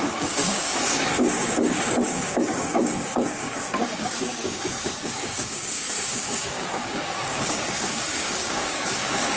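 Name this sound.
hiss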